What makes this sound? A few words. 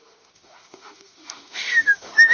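dog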